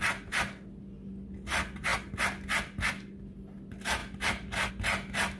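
Orange peel being zested on a long metal rasp grater: quick scraping strokes, about three or four a second, in three runs with short pauses between. A faint steady hum sits underneath.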